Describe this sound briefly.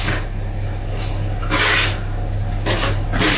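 Spatula scraping under freshly baked scones on a baking tray and setting them onto a wire cooling rack: a few faint, short scrapes and taps over a steady low hum.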